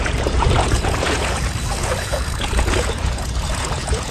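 River water lapping and trickling against a rocky bank, with many small irregular splashes over a steady low rumble.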